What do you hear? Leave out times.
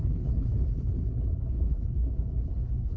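Low, steady rumble of a car driving in city traffic, heard from inside the car.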